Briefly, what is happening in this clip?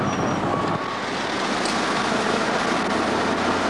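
Heavy quarry machinery running: diesel haul trucks, a front-end loader and a rock-handling plant working a rock pile.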